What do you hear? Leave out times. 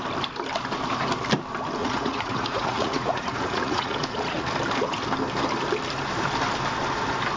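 A 1/6-horsepower utility sump pump running submerged in a bucket, with liquid rushing and splashing back into the bucket from the return hose. It is circulating vinegar through a tankless water heater in a descaling flush.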